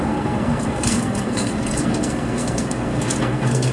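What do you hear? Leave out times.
Cabin noise inside an N700A Shinkansen car running at speed: a steady low rumble of running gear and air, with scattered sharp clicks and creaks.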